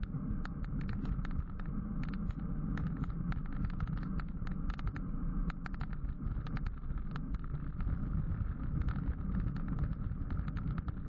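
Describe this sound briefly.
Steady wind rush and road rumble on a camera riding on a racing bicycle at speed, with frequent small clicks and rattles.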